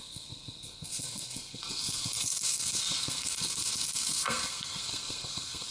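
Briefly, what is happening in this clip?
Mustard seeds and urad dal frying in hot oil for a tempering (tadka), sizzling with scattered pops and crackles as the mustard seeds splutter.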